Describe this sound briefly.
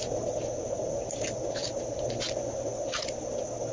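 Glossy slime peeling out of a plastic tray and pouring into a glass dish.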